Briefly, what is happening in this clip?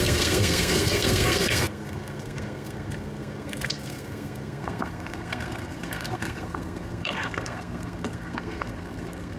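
Kitchen work.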